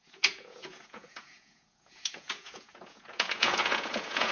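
Torque wrench ratcheting on a main bearing cap bolt of an International 986 tractor engine. A few scattered clicks come first, then a short pause, then a quick run of ratchet clicks over the last second or so.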